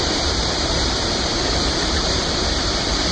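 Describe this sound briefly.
Freight train's boxcars rolling past: a steady noise of steel wheels running on the rails.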